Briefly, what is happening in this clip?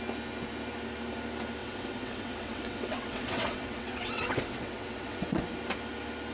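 Household items and furniture being moved by hand: scattered knocks, bumps and light scrapes over a steady hum.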